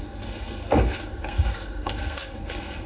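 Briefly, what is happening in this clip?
Hands kneading a minced-meat köfte mixture in a plastic bowl.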